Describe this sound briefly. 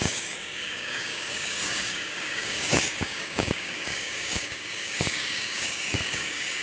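Oxy-fuel cutting torch hissing steadily as its flame cuts through a steel excavator track chain at a link joint, with scattered sharp clicks and pops.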